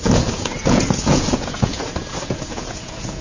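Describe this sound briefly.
Irregular knocks, thuds and scrabbling of young vervet monkeys jumping and climbing about their enclosure.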